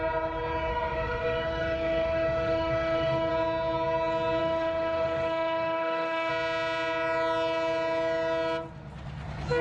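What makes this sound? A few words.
train horn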